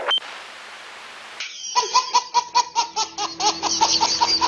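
A baby laughing hard in quick, repeated bursts, several a second, starting about two seconds in. Before that there is a faint hiss.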